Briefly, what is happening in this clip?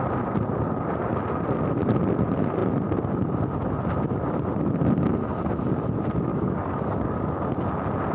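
Wind buffeting the microphone of a phone carried on a moving vehicle, over steady road and engine noise. A thin, steady high whine runs through it.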